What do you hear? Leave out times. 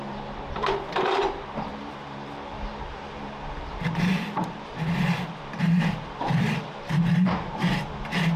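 Farrier's rasp filing a horse's hoof.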